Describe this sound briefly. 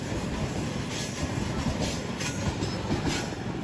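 Freight wagons of a coal train passing at speed: a steady rolling rumble of steel wheels on rails, with irregular clacks as the wheels cross rail joints.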